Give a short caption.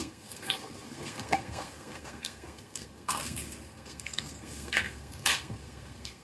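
Eating and handling pizza from cardboard boxes: scattered small clicks and rustles.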